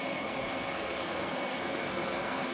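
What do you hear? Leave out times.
Grob 109B motor gliders' piston engines and propellers running steadily in flight.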